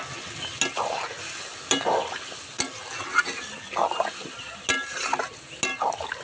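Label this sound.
spatula stirring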